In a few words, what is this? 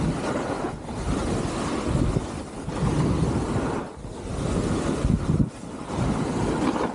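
skis on snow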